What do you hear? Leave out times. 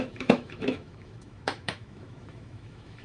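A Torx screwdriver and a small screw clicking and tapping against the aluminium case of a Mac mini as the screw is taken out.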